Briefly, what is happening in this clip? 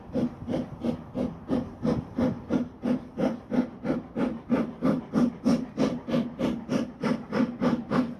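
Exhaust beats of an industrial six-coupled saddle-tank steam locomotive working a passenger train.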